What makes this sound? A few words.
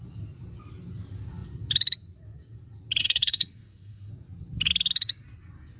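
bulbul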